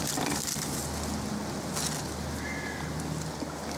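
Leaves and stems rustling as a hand pushes through leafy undergrowth, a cluster of short crackles in the first second and one more about two seconds in, over a quiet outdoor background.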